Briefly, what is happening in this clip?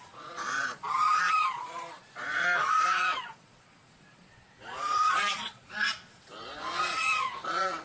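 Swan calls: short honking calls repeated in quick clusters, with brief pauses between groups.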